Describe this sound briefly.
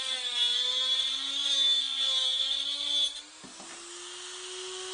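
Dremel rotary tool with a cut-off disc cutting through a hard resin wall panel: a high motor whine over a grinding hiss.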